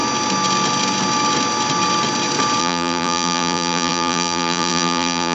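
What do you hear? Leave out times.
Desktop RepRap-style 3D printer mid-print, its stepper motors whining in several steady tones as the print head and bed move.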